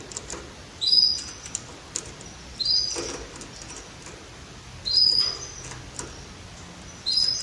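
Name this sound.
canary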